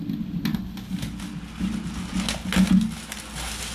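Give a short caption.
Clear plastic bag wrapped around a desk fan crinkling and rustling as it is handled.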